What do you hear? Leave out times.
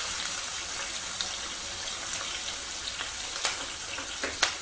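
Sliced onions frying in hot oil with cumin and mustard seeds.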